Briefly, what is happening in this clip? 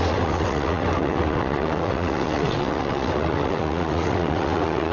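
Steady low drone of ship diesel engines, an even hum with a rumbling undertone. Brief gusts of wind hiss on the microphone now and then.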